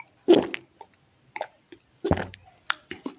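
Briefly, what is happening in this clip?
Close-miked chewing of a mouthful of spicy instant noodles: wet mouth clicks and smacking that come and go in short bursts, picked up by a clip-on microphone on the eater's shirt.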